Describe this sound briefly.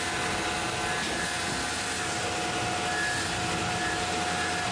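Tormach 1100 CNC mill taking an adaptive roughing cut in urethane tooling board with an end mill, together with a shop vacuum running at the cutter to pull away the chips. A steady, unchanging machine noise with a held tone.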